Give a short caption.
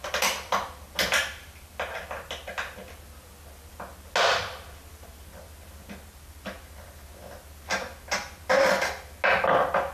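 Irregular clicks, knocks and clatters of hand work on a chrome-framed office chair.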